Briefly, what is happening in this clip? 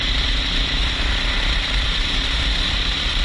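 Suzuki DR650 single-cylinder engine running at a steady cruise, under a constant rush of wind buffeting the helmet-mounted camera's microphone.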